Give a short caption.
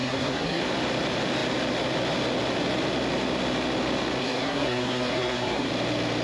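BMW GS Adventure motorcycle engine running at road speed under a steady rush of wind.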